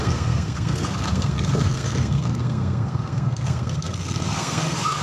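Steady background din of a busy market: a low rumble under an even hiss, with no single sound standing out.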